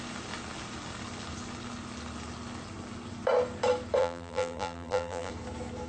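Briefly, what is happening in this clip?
Sautéed spinach sizzling faintly in hot oil in a non-stick pan.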